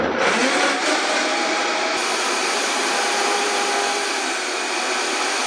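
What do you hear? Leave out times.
Vitamix E310 high-power blender switched on and blending whole fruit, avocado and greens into a smoothie.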